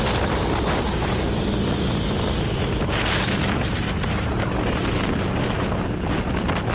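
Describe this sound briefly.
Motorcycle engine running under way, heard from the rider's seat over road and wind noise.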